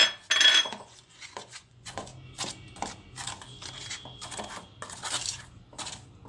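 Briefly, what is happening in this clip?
A hand mixing flour and water into dough in a stainless steel bowl, fingers and rings knocking and scraping against the metal in irregular clinks.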